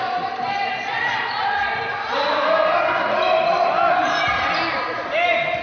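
A handball bouncing on the wooden floor of a sports hall, with shouting voices ringing in the hall and a brief shoe squeak near the end.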